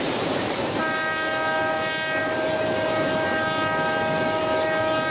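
Diesel locomotive's horn sounding one long, steady blast of several tones together, starting about a second in, over the steady noise of surf breaking.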